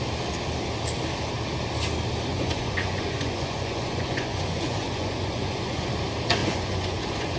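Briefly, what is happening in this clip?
Steady workshop background hum with scattered small clicks and knocks as 10 mm bolts are fitted by hand into a snorkel's upper mounting bracket.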